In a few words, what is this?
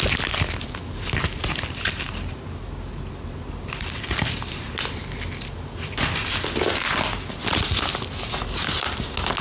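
plastic packaging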